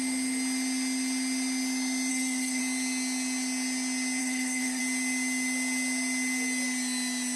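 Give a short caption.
Electric rotary tool (rated to 38,000 rpm) running free with a small mounted abrasive point, turning at about 14,000–15,000 rpm on a low speed setting.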